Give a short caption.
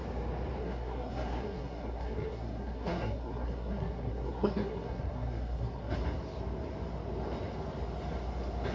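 Hankyu Takarazuka Line electric train heard from inside the car as it pulls away: a steady low hum.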